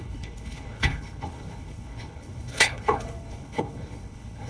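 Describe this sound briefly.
Scattered metallic clicks and clinks as a 2008 Honda Accord's front brake caliper and its greased slide pin are fitted back onto the caliper bracket.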